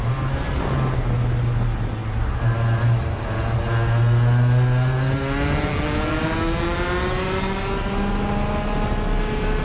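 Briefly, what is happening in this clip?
Senior Rotax Max Evo 125 cc two-stroke kart engines at full throttle, the note rising steadily as the kart accelerates.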